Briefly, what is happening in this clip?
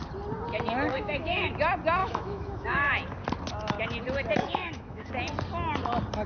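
Tennis ball struck by a racket.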